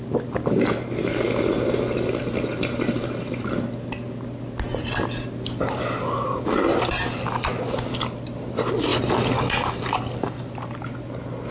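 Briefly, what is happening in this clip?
Close-up eating sounds: metal chopsticks clicking and scraping against a stainless steel bowl, with slurping of cold squid mulhoe broth drunk straight from the bowl and some chewing.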